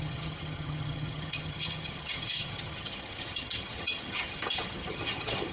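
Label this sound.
metal parts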